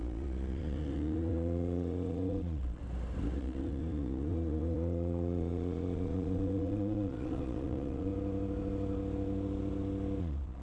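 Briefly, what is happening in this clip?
Kawasaki Z800's inline-four engine pulling away under throttle.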